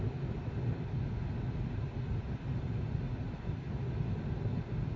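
Road and tyre noise inside a Tesla Model 3's cabin while cruising at about 60 mph: a steady low rumble with a fainter hiss above it, and no engine sound.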